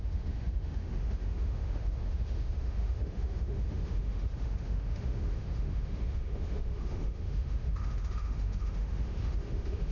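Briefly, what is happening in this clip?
Freight train cars rolling past at close range: a steady rumble of steel wheels on rail, with scattered clicks from the wheels.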